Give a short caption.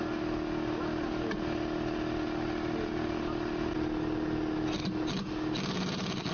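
Cordless impact wrench run in short rattling bursts on the bolts of a roller-coaster car's frame.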